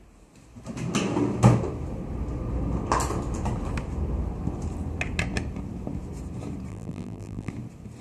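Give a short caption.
Small hard vape parts, an atomizer and an ohm meter, being handled and fitted together: sharp clicks and clatter with rustling.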